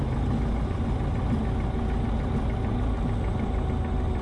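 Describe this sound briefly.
Cessna 140's Continental four-cylinder air-cooled engine and propeller running steadily at low power, heard from inside the cabin as a loud, even low drone.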